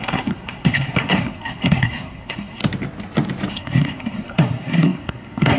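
Plastic cowl cover below the windscreen of a Mercedes B-Class being worked loose by hand: irregular clicks, taps and knocks of the plastic panel and its clips, with the loudest snap near the end.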